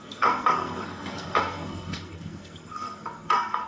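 Plates clinking and scraping as people eat from them by hand: about six sharp, irregular clinks, each with a short ring.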